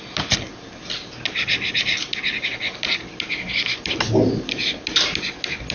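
Stylus writing on a tablet PC screen: a string of faint sharp ticks, with short scratchy strokes between them, as handwriting is written out.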